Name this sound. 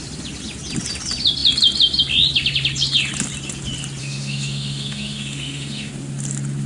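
bird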